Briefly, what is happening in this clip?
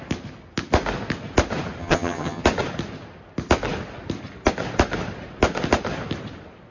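Consumer firework cake batteries firing: volleys of sharp bangs in quick clusters, each trailing off in a crackle, with short lulls between them. One battery, the Argento Carolus, ends and the next.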